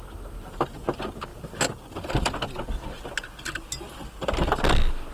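Sound inside a moving car picked up by a dashcam: scattered light clicks and knocks over a low road rumble, then a single loud thump about four and a half seconds in.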